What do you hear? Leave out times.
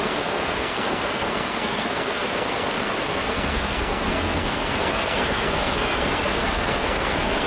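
Heavy rain pouring down as a loud, dense, steady hiss.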